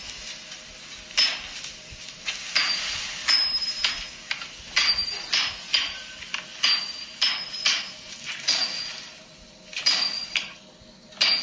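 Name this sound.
hammer and anvil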